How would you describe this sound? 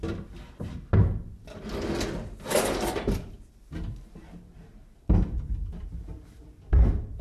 Opening the various things in a kitchen